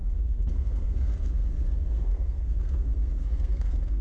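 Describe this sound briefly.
Jeep Wrangler driving along a gravel forest road: a steady, deep engine and drivetrain rumble with tyre noise from the gravel, heard from inside the cab.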